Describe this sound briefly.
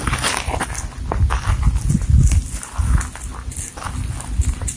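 Footsteps walking through dry fallen leaves: irregular crunching and thudding steps, with a few pauses.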